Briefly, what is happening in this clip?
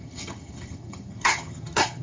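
Plastic Blu-ray cases being handled: four sharp clicks and snaps.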